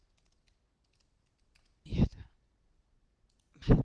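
Computer keyboard and mouse clicks during a web login, light scattered key clicks. Two brief, much louder sounds come about two seconds in and again at the very end.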